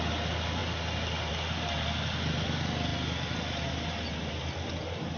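Kubota L5018 tractor's diesel engine running steadily under load as it drives a rear-mounted rotary tiller through the soil.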